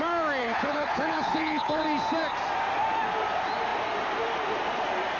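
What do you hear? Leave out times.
Large stadium crowd cheering through a long gain by the home team: a steady wall of voices with individual shouts standing out.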